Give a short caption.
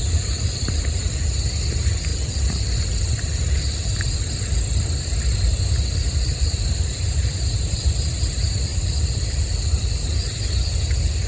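Steady outdoor insect chorus, a continuous high-pitched shrilling in two high bands, over a low steady rumble.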